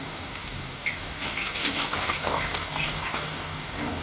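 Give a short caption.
Water boiling and bubbling in a metal pot of leaf-wrapped rice pouches, with small splashes and knocks as a wooden stick pushes them down.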